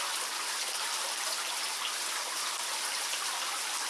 Listening to the dripping walls of mineral water evaporation tower. Night time - no constantly talking crowd inside...
Birštono savivaldybė, Kauno apskritis, Lietuva, 19 June 2022